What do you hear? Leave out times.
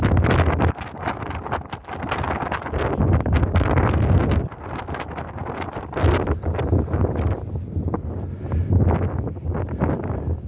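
Wind buffeting the microphone on the open deck of a moving car ferry, in gusts that rise and fall unevenly, over a steady low rumble from the ship.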